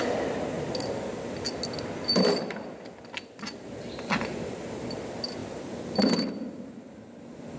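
Metal clinks and knocks of hand tools and bolts against the cast metal selector housing of an I-Shift gearbox. Three sharp, ringing clinks stand out, about two, four and six seconds in, between lighter ticks.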